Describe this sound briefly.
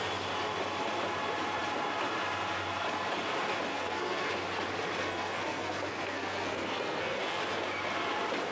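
Freight train's boxcars rolling past close by: steel wheels clattering over the rail joints.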